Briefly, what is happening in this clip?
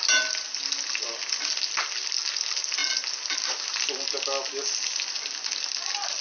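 Chicken pieces and seasoning sizzling in hot oil in a frying pan, with a steady hiss, while a metal slotted spoon stirs them, scraping and clinking against the pan.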